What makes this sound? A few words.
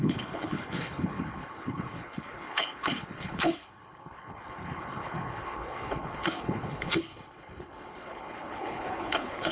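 mallet on axe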